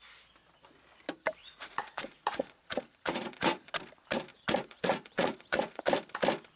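Wooden pestle pounding fresh lemongrass, lime leaves and garlic in a mortar to make a curry paste. Steady thuds about three a second start a little over a second in and grow louder.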